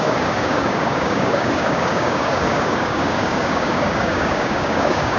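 Swollen woodland stream rushing steadily over stones and tangled branches.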